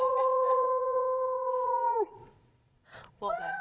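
A person howling like a wolf: one long, steady held howl that cuts off a little after two seconds, then a shorter howl falling in pitch near the end.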